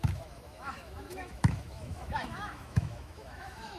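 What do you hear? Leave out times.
A volleyball being struck back and forth in a rally.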